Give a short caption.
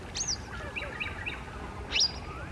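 Birds chirping.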